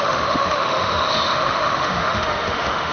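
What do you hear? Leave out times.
Lionel O gauge model trains rolling on metal track with a steady rumble.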